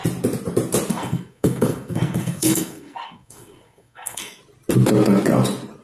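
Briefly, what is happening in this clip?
A man's low, quiet muttering under his breath in short broken bursts.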